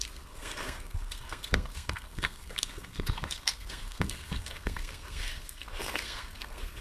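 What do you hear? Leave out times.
Close-miked sounds of people eating rice by hand: chewing and lip smacks mixed with the squish of fingers working the rice on the plates, in many short, irregular clicks.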